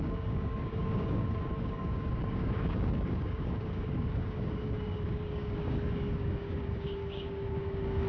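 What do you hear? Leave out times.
Road and engine noise of a moving vehicle heard from inside: a steady low rumble with a constant whine that drifts slightly lower in pitch.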